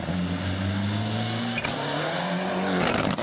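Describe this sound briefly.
Rally car engines driven flat out on a loose gravel stage, two different cars one after the other: the engine note climbs and drops again and again through the gears and lifts into corners.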